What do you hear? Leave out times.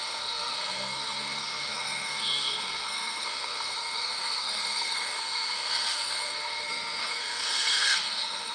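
Dental surgical suction hissing steadily, with a few steady whistling tones and a couple of brief louder surges.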